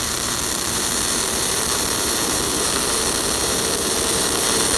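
MIG welding arc in short-circuit transfer crackling steadily on a vertical-down pipe root pass. This is the smooth, consistent crackle of a correctly set arc at 16–17 volts. A steady electrical hum runs underneath.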